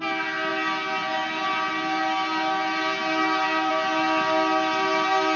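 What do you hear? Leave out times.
Freight locomotive air horn sounding a chord.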